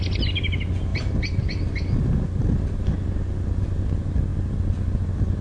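A songbird's rapid trill falling in pitch, ending about half a second in, followed by a few short separate chirps, over a steady low hum.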